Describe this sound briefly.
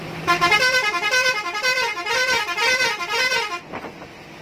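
A vehicle horn sounds over the steady engine and road noise of a moving bus.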